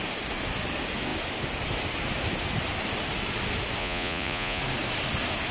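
Waterfall rushing steadily, a constant hiss of falling water that grows slightly louder near the end.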